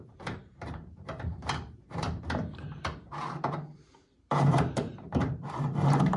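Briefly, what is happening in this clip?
Magnetic stubby screwdriver turning screws out of a microwave's sheet-metal blower housing.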